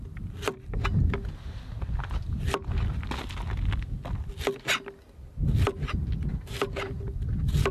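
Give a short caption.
Chef's knife chopping zucchini on a plastic cutting mat over a wooden table.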